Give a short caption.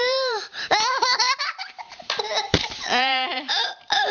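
A young child laughing and giving high, wordless cries that rise and fall in pitch, in short bursts with brief pauses between them.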